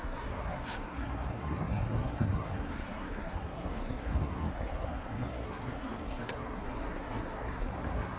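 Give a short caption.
Wind buffeting the microphone in gusts on an exposed coastal headland, with footsteps on a paved path.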